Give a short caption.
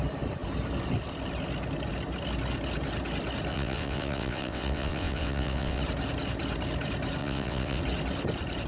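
Chris Marine valve seat machining machine running steadily, its rotating cutter machining the seat face of a Yanmar 8N21L cylinder head valve seat under automatic feed, a continuous mechanical whir over a low drone.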